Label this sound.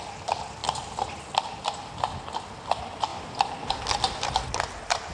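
horse hooves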